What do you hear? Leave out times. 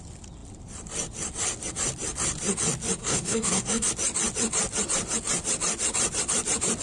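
Silky Pocketboy 130 folding pull saw cutting through a thick branch.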